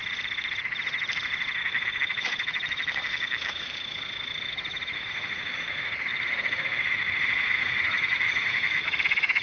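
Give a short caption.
Rainforest frogs calling in a steady night chorus.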